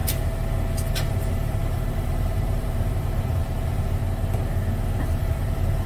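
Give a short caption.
Pet hair dryer running steadily through a hose, blowing air onto a wet dog: a low rumble of airflow with a faint steady whine.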